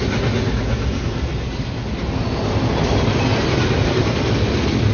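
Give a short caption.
Double-stack intermodal freight train rolling past: a steady, loud rumble and clatter of steel wheels on the rails as the container-laden well cars go by, swelling and easing slightly as successive cars pass.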